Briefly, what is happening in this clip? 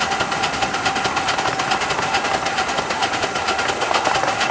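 Steam locomotive running along the track, heard close to its wheels and cylinders: a fast, even clatter under hissing steam.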